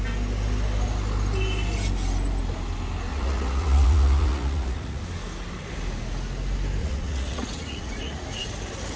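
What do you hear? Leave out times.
Large knife chopping crosswise through a seer fish (Spanish mackerel) on a wooden board, irregular sharp knocks of the blade into the wood.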